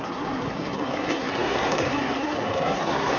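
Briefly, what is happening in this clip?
Small boat's outboard motor running at speed underway, with rushing wind and water.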